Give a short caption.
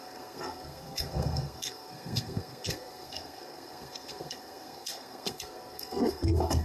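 A die-cast toy tow truck handled and steered: scattered light clicks and taps.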